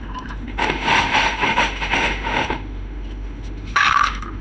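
Ice cubes being put into a stemmed glass of blended mint drink: a rough rattling of ice for about two seconds, then a single sharp clink about four seconds in.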